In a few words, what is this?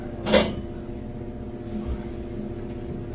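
knock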